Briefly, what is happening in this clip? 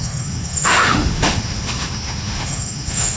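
Insects droning steadily at one high pitch, faint.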